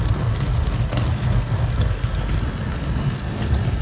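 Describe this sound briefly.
OO gauge model train running along the track, heard close up from a camera riding on the train: a steady rumble of wheels and motor with fine clicking over the rails.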